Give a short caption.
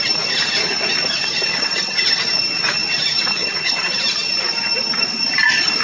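Steady high-pitched insect drone.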